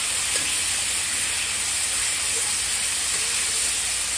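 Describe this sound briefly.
Beef and pork offal frying in butter on a flat iron griddle: a steady, loud sizzle.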